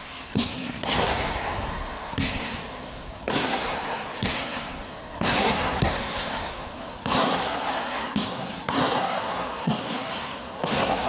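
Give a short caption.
Shogun "Poisonous Spider" small-bore multishot fireworks cake firing shot after shot.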